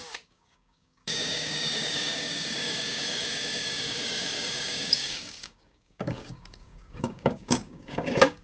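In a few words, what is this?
cordless drill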